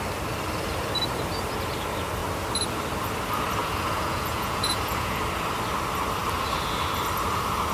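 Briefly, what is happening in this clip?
A long train hauled by two SBB Re 420 electric locomotives approaching from a distance, its sound swelling slowly.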